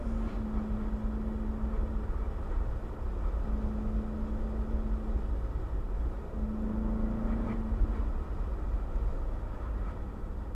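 Ferrari California's V8 engine cruising with the roof down, its steady drone fading in and out under heavy wind buffeting on the microphone and road noise. The engine note steps down slightly at the very start.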